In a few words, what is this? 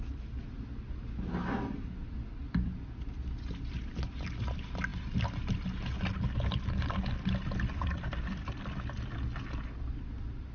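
liquid pouring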